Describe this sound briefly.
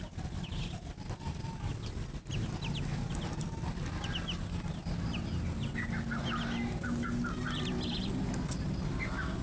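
Ducklings peeping.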